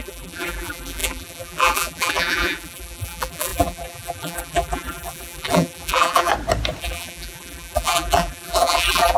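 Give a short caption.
Irregular sharp clicks, taps and short scrapes of a screwdriver and a flat metal tool prising at the clamped metal seam of an electric shower's copper boiler.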